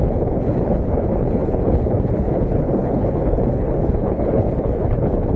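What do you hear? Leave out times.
Wind buffeting the microphone, mixed with the engine and road noise of a motor scooter cruising at a steady speed: a dense, steady low rumble without a distinct engine note.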